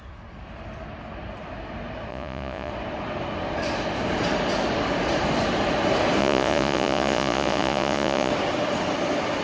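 New York City subway train running into the station: the rumble grows louder over the first four seconds, then holds loud and steady with a sustained whine.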